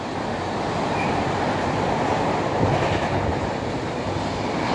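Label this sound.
train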